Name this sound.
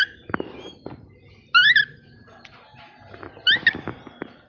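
monkey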